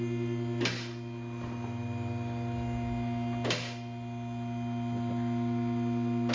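Two-post car lift's electric hydraulic pump motor humming steadily as it raises the car, with a sharp click about every three seconds as the safety locks pass. The motor cuts off suddenly at the end.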